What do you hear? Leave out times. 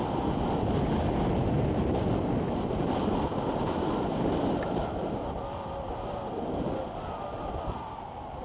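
Wind buffeting the microphone of a stick-held camera in paraglider flight: a low, rumbling rush that swells and fades.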